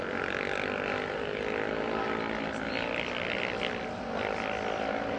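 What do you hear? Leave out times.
Racing motorcycle engines heard from a distance, their pitch climbing and falling as the riders accelerate and back off through the turns, with several engines overlapping.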